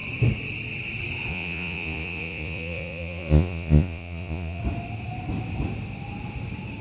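JR West 323 series electric train pulling away, its traction motor whine rising steadily in pitch as it accelerates. Heavy clacks of the wheels over rail joints, two close together about halfway through.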